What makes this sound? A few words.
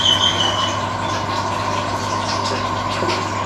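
bird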